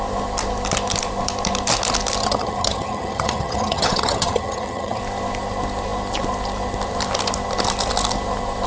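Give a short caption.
Close-up eating: crunchy chewing and biting of fried food from a boxed rice meal, with irregular clicks and light crinkling of the cardboard box and plastic wrap, over a steady background hum.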